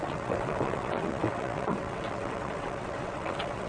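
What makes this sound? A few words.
truck engine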